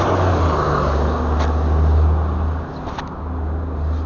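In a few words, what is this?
road traffic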